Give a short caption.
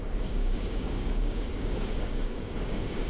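New York City subway train heard from inside the car, pulling away and gathering speed, a low rumble growing steadily louder.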